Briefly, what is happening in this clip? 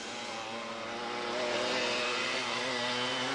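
Go-kart engines, small two-strokes, running hard as the karts lap a tight circuit, the pitch rising and falling with the throttle through the corners. The level dips briefly a few times.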